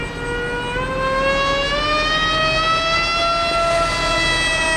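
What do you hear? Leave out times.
Electric motor and propeller of a Z84 RC flying wing whining in flight.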